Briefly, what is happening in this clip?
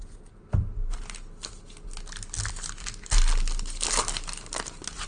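A shiny trading-card pack wrapper crinkling and tearing as it is ripped open by hand.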